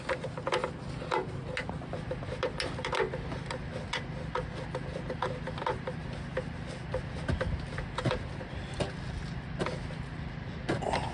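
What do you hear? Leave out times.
Irregular sharp clicks and taps of a screwdriver and stiff wires against the terminals and sheet-metal walls of an electrical box, as wires are fitted to fuse holders and breakers.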